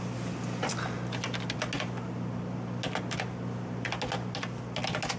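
Typing on a computer keyboard in several short bursts of keystrokes, with pauses between them, over a steady low hum.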